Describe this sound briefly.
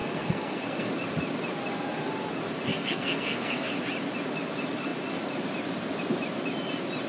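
Steady outdoor river noise with birds calling.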